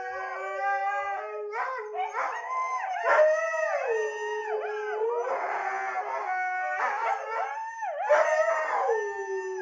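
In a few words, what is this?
husky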